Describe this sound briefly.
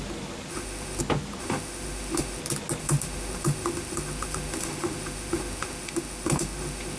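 A lock pick and tension wrench working inside the keyway of a six-pin Yale euro cylinder. They make light, irregular metallic clicks and ticks, some in quick little clusters, as the pick moves against the pins and warding.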